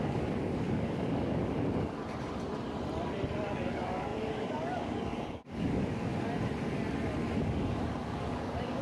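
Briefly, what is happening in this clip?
Jeep driving along a rough mountain dirt road, heard from the open back: steady engine and road noise with wind on the microphone, and faint voices of passengers underneath.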